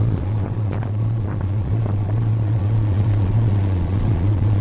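Inside a moving vehicle's cab: a steady low engine drone under a constant rush of wind buffeting the microphone.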